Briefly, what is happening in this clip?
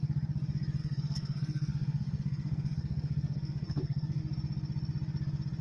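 HT10 mini excavator's engine running steadily while the machine digs, its note dipping briefly a few times. There are a couple of sharp knocks along the way.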